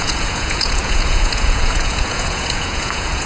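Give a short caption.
Northern goshawk calling from out of sight.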